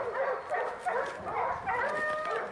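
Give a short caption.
A pack of bear hounds baying and bawling on a bear, several dogs' voices overlapping almost without a break.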